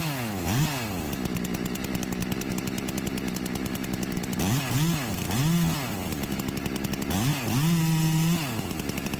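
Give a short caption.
Two-stroke chainsaw idling while its carburetor's low-speed jet is tuned with a screwdriver. It is blipped to check throttle response.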